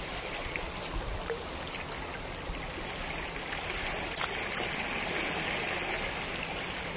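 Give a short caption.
The Najerilla river flowing: a steady rush of running water, with a few brief sharp clicks scattered through.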